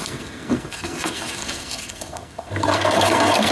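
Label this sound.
sewing machine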